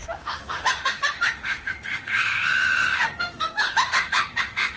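Rubber screaming-chicken toy squeezed into one long squeal a little over two seconds in, amid quick bursts of a person's laughter.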